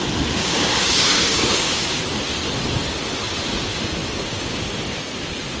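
Rough surf surging and breaking over shoreline rocks: a dense, continuous rush of churning water, slightly fuller in the first couple of seconds.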